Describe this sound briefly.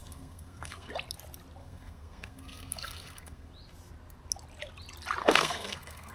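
Water splashing and trickling as a landed carp thrashes in shallow water at the bank.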